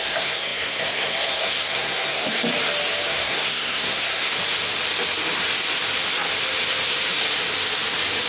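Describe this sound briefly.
Tomato-onion masala with ground spices sizzling steadily in a frying pan as it cooks down.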